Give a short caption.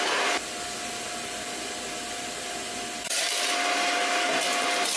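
Steady roar of a foundry furnace's air blower.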